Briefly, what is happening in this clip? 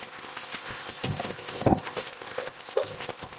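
Steady rain falling, with many sharp individual drops striking close by.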